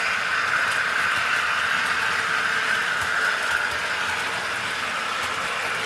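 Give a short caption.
Model diesel locomotives running on a model railway layout.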